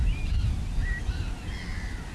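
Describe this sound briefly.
Gulls calling.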